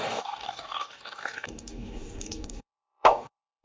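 Electric mini food chopper running, blending chunks of green vegetable with milk in a wet, churning sound that thins out after about two seconds. A single sharp knock follows a little over three seconds in.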